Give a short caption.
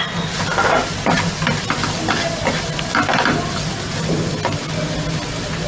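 Chopped onions with chilli and ginger-garlic paste sizzling in oil in a non-stick frying pan while a spatula stirs in turmeric and salt, scraping against the pan in sharp strokes.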